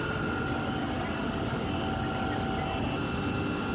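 Steady drone of running machinery, with a few constant whining tones over it and a light knock about three seconds in.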